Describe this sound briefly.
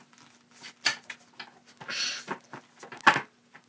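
Irregular metal clinks and knocks as a motorcycle rear wheel is lifted, turned and worked back into place.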